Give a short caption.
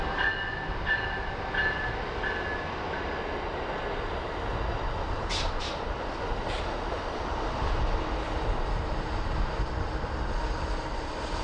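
Amtrak passenger train with a diesel locomotive arriving and rolling past, giving a steady heavy rumble of wheels on rail.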